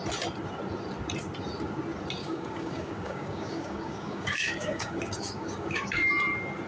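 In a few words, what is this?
plastic blocks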